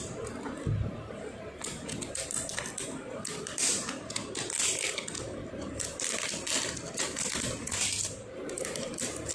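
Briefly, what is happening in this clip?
Clear plastic wrap being picked at and peeled off a cardboard eyeshadow palette box.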